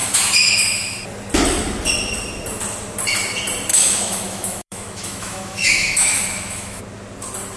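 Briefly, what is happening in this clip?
Table tennis rally: the ball clicking in quick succession off the paddles and the table, each hit with a brief high ring.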